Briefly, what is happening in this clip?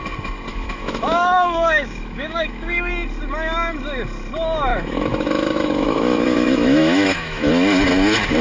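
Dirt bike engine revving up and falling back again and again as the rider works the throttle and shifts while riding the track, with wind rush on a helmet-mounted camera.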